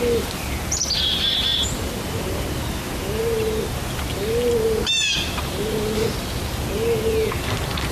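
A pigeon cooing, low calls repeated about once a second through the second half. Short high chirps from a small songbird cut in a couple of times, the loudest about halfway through.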